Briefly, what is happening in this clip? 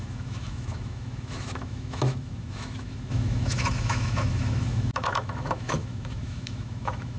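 Steady hum from a running Roberts 1725 tube reel-to-reel recorder, overlaid with cloth rubbing and scattered clicks as the meter window is wiped and the control levers are worked.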